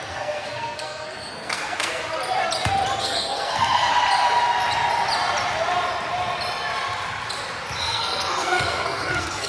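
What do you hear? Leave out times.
Basketball game in a large gym: a ball bouncing on the hardwood court, sneakers squeaking and players and spectators calling out.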